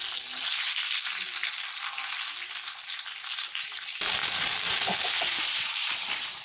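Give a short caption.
Red spinach leaves sizzling as they fry in hot oil in a wok.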